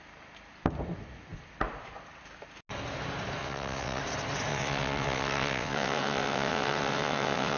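Two distant booms about a second apart, then the steady running of a BM-27 Uragan launcher's ZIL-135 truck engines with a low, even hum.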